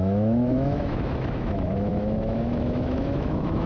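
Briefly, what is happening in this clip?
Nissan VQ V6 engine in a 240SX drift car revving up and falling back over and over, with the rear tyres squealing in long stretches as the car slides sideways through the turns.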